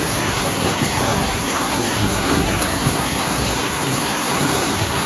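Heavy rain pouring steadily onto a flooded street.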